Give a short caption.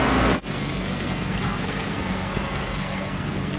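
Heavy diesel engine of a construction machine running loud and steady.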